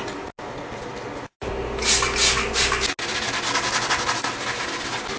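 Scrubbing and wiping inside a porcelain toilet bowl: rough rubbing and scraping strokes, coming in several short stretches that cut off suddenly.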